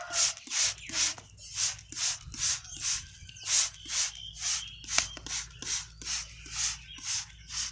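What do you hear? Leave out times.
Plastic trigger spray bottle being pumped over plant leaves.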